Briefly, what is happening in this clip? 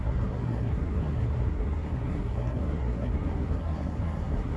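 Steady road noise inside a car cruising at freeway speed: a continuous low drone of engine and tyres.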